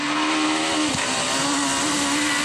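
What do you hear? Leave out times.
Renault Clio rally car engine at high revs, passing close while sliding through a corner, with a loud spray of grit and dust from its tyres.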